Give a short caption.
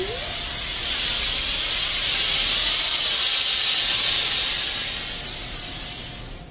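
Handheld rainbow fog (colour smoke) firework hissing as it burns.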